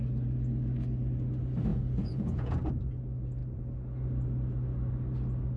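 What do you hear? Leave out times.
A pickup truck's engine idling with a steady low hum while wooden pallets and boards knock and clatter against each other in the truck bed.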